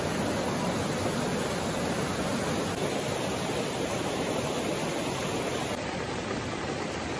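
Steady rush of a shallow, rocky mountain river running over boulders. About five and a half seconds in it gives way to a similar steady hiss of rain.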